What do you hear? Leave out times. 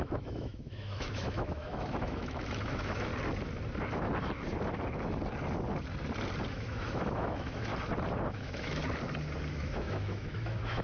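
Wind rushing over the camera microphone as a mountain bike descends a dirt downhill trail at speed, with the rumble of the tyres and the bike rattling over bumps.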